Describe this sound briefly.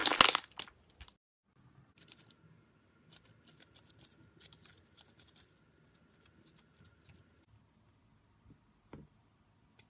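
Hands squeezing, pressing and poking sticky slime with fruit-slice pieces mixed in, making clusters of wet crackling and clicking pops, with a few sharper single pops.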